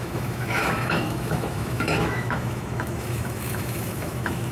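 Wooden spoon stirring and turning fresh spinach leaves in a stainless steel frying pan, with scattered knocks of the spoon against the pan, the loudest about a second and two seconds in.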